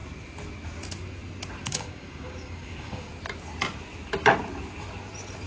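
Scissors snipping through the plastic shrink-wrap on a cardboard box, then the box being handled and slid on a table: a scatter of light clicks and taps, the loudest about four seconds in.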